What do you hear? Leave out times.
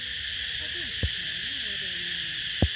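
Steady, loud chorus of insects: a dense, high, continuous buzz.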